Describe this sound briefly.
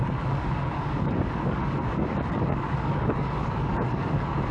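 Steady car cabin noise at motorway speed: an even low rumble of tyres and engine with wind, and a faint constant whine above it.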